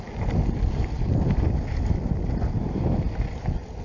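Wind buffeting the microphone over the rumble of mountain bike tyres rolling fast down a dirt and gravel trail: a loud, low, steady noise with a few small clicks and rattles.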